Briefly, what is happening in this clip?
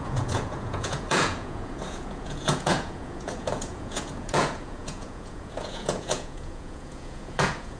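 Plastic control-panel components (relay bases and terminals) snapping onto a metal DIN rail: about fifteen sharp clicks at irregular intervals, some louder than others.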